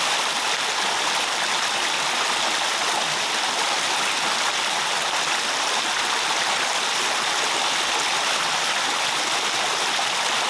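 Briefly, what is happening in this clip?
Rocky mountain stream rushing over and between boulders in small white-water cascades, a steady unbroken rush of water.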